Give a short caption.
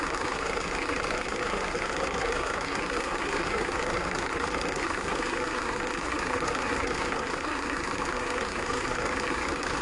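Zetor Forterra HD 150 tractor's four-cylinder diesel engine idling steadily.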